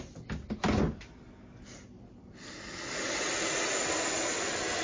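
Two sharp knocks in the first second, then a young, defensive boa constrictor hissing: one long steady hiss of about three seconds starting just past halfway, a warning sign from a snake that is still aggressive at this age.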